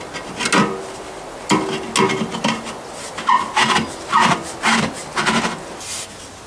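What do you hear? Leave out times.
Metal stovepipe sections being pushed and twisted together by hand.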